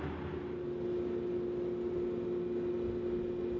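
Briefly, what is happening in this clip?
Heavy farm machinery working in deep mud: tractor engines and a Krone Big X 850 forage harvester.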